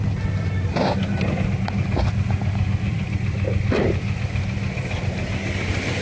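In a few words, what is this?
truck engine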